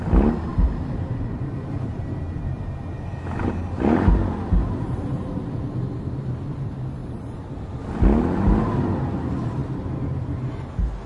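Steady low rumble of a car, with three louder rushing swells about four seconds apart: near the start, in the middle and near the end.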